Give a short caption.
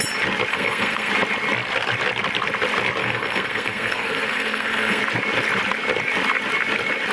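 Bosch electric hand mixer running steadily, its beaters whisking thick cream cheese and egg yolk batter in a plastic bowl.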